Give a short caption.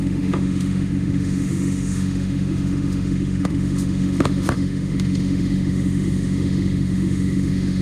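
Vehicle engine idling steadily with an even low hum.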